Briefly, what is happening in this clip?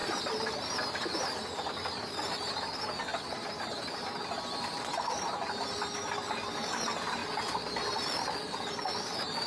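Caged pigeons and their squabs: a dense, high-pitched chirping that goes on without a break, with wing flaps, rustling and small clicks mixed in.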